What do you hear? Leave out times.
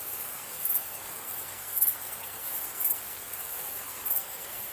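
Crickets chirping.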